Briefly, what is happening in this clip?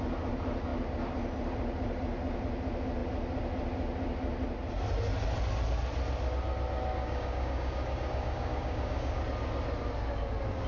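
NOHAB MY-class diesel-electric shunting locomotive, with its EMD two-stroke V16 engine, running as it moves a train of wagons.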